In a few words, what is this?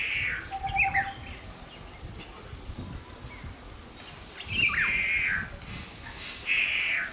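bird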